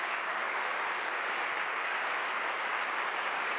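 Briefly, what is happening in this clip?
A large congregation applauding, steady and sustained.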